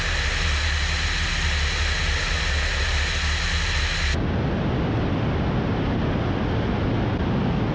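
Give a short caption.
Steady rush of wind and drone of a Europa light aircraft's engine in cruise flight, picked up by a camera on the wing.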